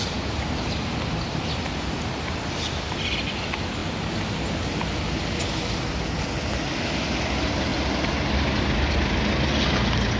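Steady low rumble of road traffic, swelling over the last few seconds as a car draws near, with one sharp click near the end.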